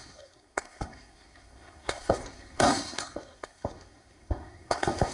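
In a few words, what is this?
gunshot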